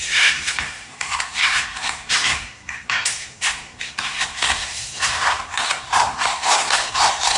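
Scissors cutting a sheet of paper in a long run of short snips, the snips coming quicker in the second half.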